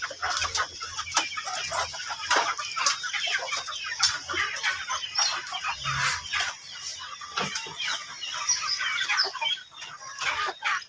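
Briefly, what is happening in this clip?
A flock of backyard chickens clucking continuously, several birds calling over one another.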